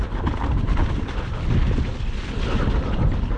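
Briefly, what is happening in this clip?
Electric mountain bike descending a wet, rooty trail: a constant low rumble of wind buffeting the camera microphone, with many small knocks and rattles as the tyres run over mud and roots and the bike clatters.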